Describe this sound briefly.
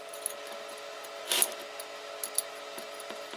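A hex key clicking and clinking against socket-head screws as they are turned into a metal frame plate: scattered small metallic clicks.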